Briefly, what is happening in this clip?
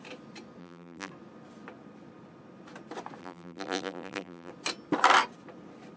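Irregular sharp clicks and clinks of hand tools, nuts and small screws on a sheet-steel chassis as it is unscrewed and taken apart.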